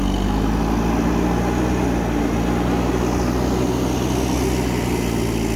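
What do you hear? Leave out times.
JCB backhoe loader's diesel engine running hard, its pitch rising and falling as the front loader bucket pushes into roots and brush.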